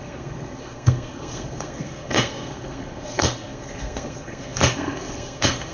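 2020 Bowman baseball cards being flipped one at a time through a hand-held stack: a short, sharp snap of card stock about once a second, five in all, the first one weaker.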